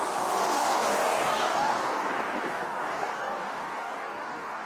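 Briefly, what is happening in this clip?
Road traffic going past.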